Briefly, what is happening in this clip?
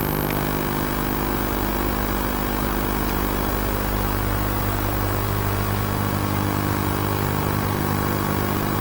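A steady low mechanical hum made of several held tones, with no distinct knocks or bangs.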